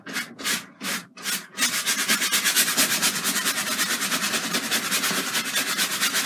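Soft paintbrush scrubbing liquid clear medium onto a canvas, a dry, scratchy rubbing. A few separate back-and-forth strokes at first, then about one and a half seconds in fast, even scrubbing that stops abruptly near the end.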